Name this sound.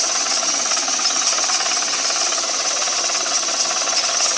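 hand tractor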